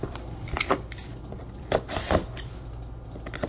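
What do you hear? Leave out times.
Plastic shrink wrap crinkling and tearing as it is stripped off a cardboard trading-card hobby box, amid scattered taps and clicks of the boxes being handled.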